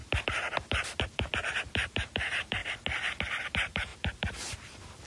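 Stylus writing on a tablet screen: quick taps and scratches of the tip, about four a second, as words are handwritten.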